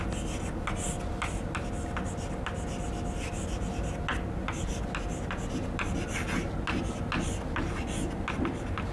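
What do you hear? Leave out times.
Chalk tapping and scratching on a blackboard as words are written, in many short irregular strokes, over a faint steady hum.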